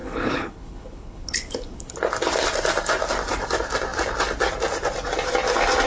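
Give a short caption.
Shaving brush swirled through lather on a stubbly face.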